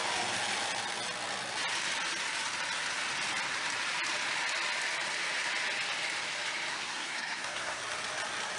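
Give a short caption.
Marx O-27 tinplate toy train, a custom Army-painted No. 666 locomotive pulling cars, running on three-rail track: a steady mechanical running rattle.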